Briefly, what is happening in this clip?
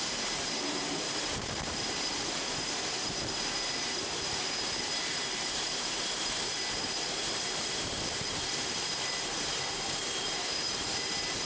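F/A-18 fighter jet engines running steadily: a continuous loud roar with a steady high-pitched whine over it.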